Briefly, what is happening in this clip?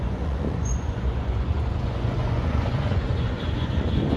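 Busy city street traffic: a steady rumble of engines and road noise, with several short horn toots from passing vehicles.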